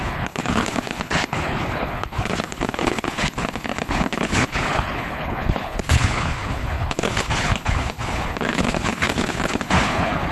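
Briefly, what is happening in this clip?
Daytime fireworks display.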